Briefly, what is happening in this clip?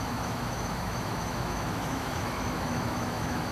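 Night insects, most likely crickets, trilling steadily in two continuous high-pitched tones over a low, even background rumble.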